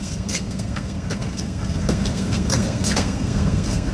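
Steady low hum and rumble of a large indoor show arena, with about six sharp clicks scattered irregularly through it.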